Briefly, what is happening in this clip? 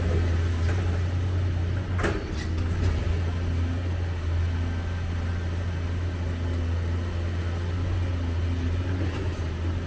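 Hyundai R290LC-9 crawler excavator's diesel engine running steadily with a deep hum while it handles demolition rubble.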